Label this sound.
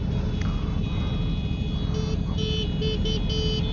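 vehicle horn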